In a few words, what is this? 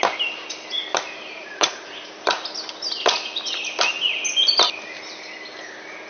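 axe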